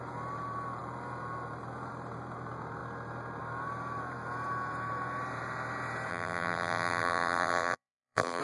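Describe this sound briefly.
Snowmobile engine running and being throttled through deep powder.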